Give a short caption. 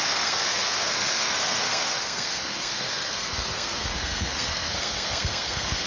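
Waterfall rushing.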